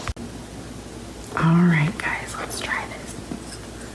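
A woman's voice, soft and brief, in a short murmured phrase about halfway through, over quiet room tone.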